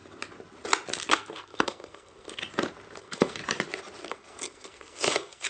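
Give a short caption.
A cardboard shipping box and its packing being opened by hand.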